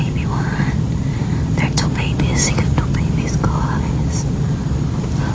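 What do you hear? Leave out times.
A person whispering softly in short phrases, over a steady low hum.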